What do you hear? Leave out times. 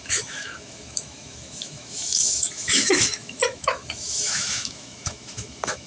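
A man chuckling quietly and breathing out through a grin, in a few short breathy bursts with faint mouth clicks between.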